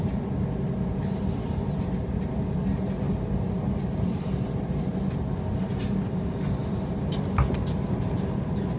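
Swivel knife cutting lines into tooling leather: faint, short scratches over a steady low hum, with one sharp knock about seven and a half seconds in.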